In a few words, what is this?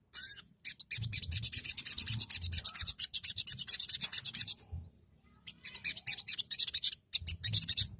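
songbird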